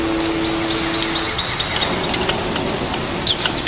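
A fiddle's last note rings on faintly and fades out about one and a half seconds in. It leaves quiet outdoor ambience with faint, short bird chirps.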